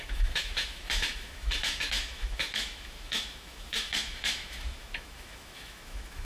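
Paintball markers firing: an irregular string of sharp pops, a few a second.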